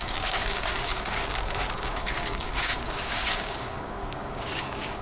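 Hands handling a salted whole fish on aluminium foil: soft rubbing, squishing and light foil crinkling, easing off after about three and a half seconds, over a steady low hum.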